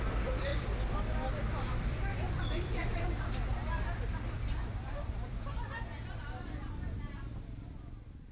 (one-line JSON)
{"title": "Gangbian Rd., Chenggong Township - walking on the Road", "date": "2014-09-06 15:22:00", "description": "In the fishing port, Traffic Sound, The weather is very hot", "latitude": "23.10", "longitude": "121.38", "altitude": "5", "timezone": "Asia/Taipei"}